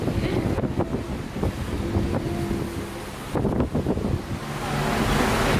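Low rumbling noise from the camera's microphone being handled or buffeted, with faint voices and knocks underneath. About four and a half seconds in, a steady hiss of group hand-clapping rises and grows louder as the cake is being cut.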